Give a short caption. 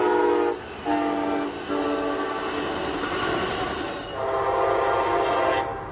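Passenger train air horns sounding several loud multi-note blasts over the rumble and rush of passing trains, with wheels clicking on the rail joints.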